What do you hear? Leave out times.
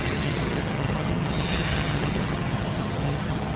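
Freight train of covered hopper cars rolling past on the rails.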